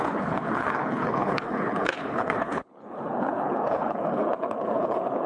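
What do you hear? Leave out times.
Skateboard wheels rolling on smooth concrete: a steady, loud rumble with a few faint clicks from the board.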